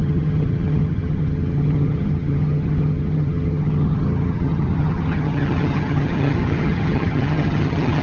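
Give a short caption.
A vehicle engine idling steadily.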